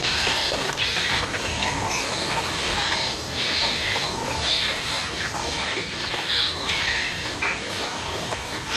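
A flock of yellow-billed storks wading and feeding in shallow water, heard faintly as a noisy background with short bursts every second or two, the strongest near the end.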